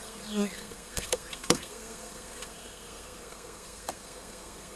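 Honey bees buzzing in a steady hum around an open hive box just stocked from a package. A few sharp knocks about a second in and another near the end, as wooden frames are set down into the box.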